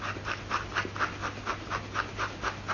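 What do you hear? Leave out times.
A slicker brush stroking through a toy poodle's curly coat: short scratchy strokes in a quick, even rhythm.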